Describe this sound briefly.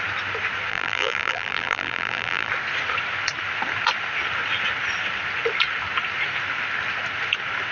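Close-up eating sounds of someone eating rice and curry by hand.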